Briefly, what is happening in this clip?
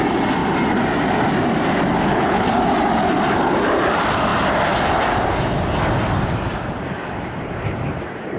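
Boeing 737-400's CFM56-3 turbofan engines on approach to land: jet noise with a high whine over a deep rumble, growing steadily louder as the airliner nears. It is loudest as it passes low overhead.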